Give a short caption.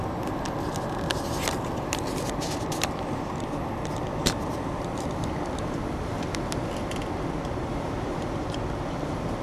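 Steady rumble of a commuter train, heard from inside a train car.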